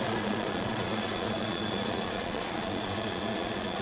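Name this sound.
workshop machine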